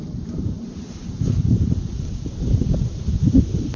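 Wind buffeting the camera microphone, a low rumble that swells and fades in gusts. A single sharp click just before the end.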